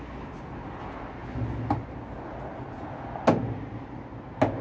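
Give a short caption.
Irregular sharp plastic knocks and clicks, about six, as hands handle and press the plastic tub cover ring on the outer tub of a MABE top-load washing machine.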